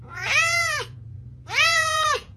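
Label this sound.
cat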